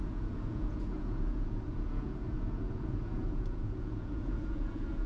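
Steady low rumble of a car on the move: road and engine noise picked up by a dashcam.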